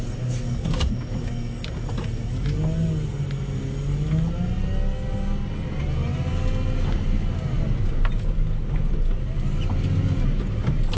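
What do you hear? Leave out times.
Volvo L60H wheel loader's diesel engine working under load as it pushes snow with its front plow. The engine pitch rises and falls repeatedly, with occasional clunks, heard from inside the cab.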